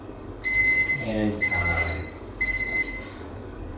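Smartphone timer alarm beeping three times, about one beep a second, signalling the end of a timed stretch interval. A brief vocal sound from the man comes with the second beep.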